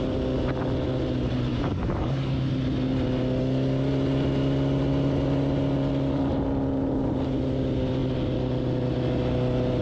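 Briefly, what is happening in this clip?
Yamaha R1 1000cc inline-four engine in a Raptor quad bike running under way at fairly steady revs over a steady rush of noise.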